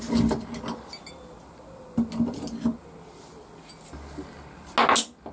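Screwdriver turning a rusty screw out of a cast-iron hand plane's frog, small metallic clicks and scrapes in two short bouts. About two-thirds of the way in comes a single loud, sharp metallic clank.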